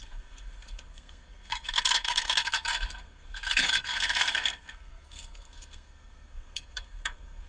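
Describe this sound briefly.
Steel tow chains and grab hooks clinking and rattling in short bursts as they are handled and hooked onto a truck's frame.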